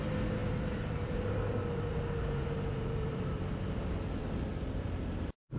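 Yamaha Sniper 150's single-cylinder four-stroke engine running under way, under loud rushing wind noise on the microphone. The engine note slowly drops in pitch over the first few seconds. All sound cuts out for a split second about five and a half seconds in.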